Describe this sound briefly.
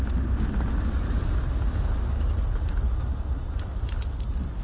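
Wind buffeting the microphone, with a steady low rumble from a bicycle rolling on a paved path.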